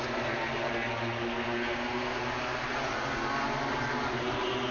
British Motorcycle Grand Prix 2018 ... moto grand prix ... free practice four ... maggotts ... lavalier mics clipped to baseball clap ...